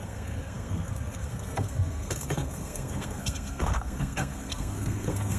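A vehicle engine running with a low, steady rumble, heard from inside a car with the window open. Scattered knocks and thumps break through it, the loudest about three and a half seconds in.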